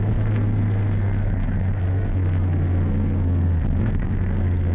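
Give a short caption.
2016 Kawasaki ZX-10R's inline-four engine through a de-catted aftermarket exhaust, running at steady cruising revs under a hiss of wet road and rain.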